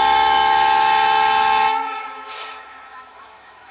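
Horn of a WDP4-class diesel locomotive sounding one long, steady blast as the train runs into the station. The blast stops about two seconds in and fades away, leaving the quieter rumble of the approaching train.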